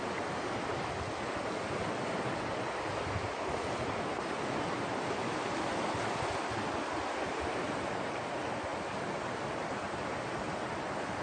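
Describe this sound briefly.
Steady rush of river water flowing past a rocky bank, with wind buffeting the microphone.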